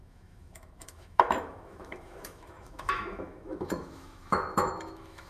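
Metal clinks and clanks with short ringing as the toothed timing-belt wheel of a Dynapac CO4200 VI drum is worked free with the bolted cover and tools and pulled off its conical shaft: a few light clicks about half a second in, then several louder knocks, two of them sharpest.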